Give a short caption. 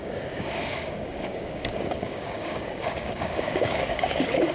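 Steady flow of a small river, with a hooked rainbow trout splashing at the surface several times as it is reeled in.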